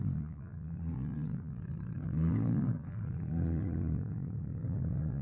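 An engine revs up and down about once a second over the steady run of another idling engine.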